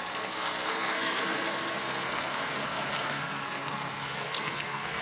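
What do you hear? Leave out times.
Bowser HO-scale ALCO C-636 model locomotive running along the track, its motor and truck gears whirring steadily with wheel noise on the rails. The model is new, with little run time.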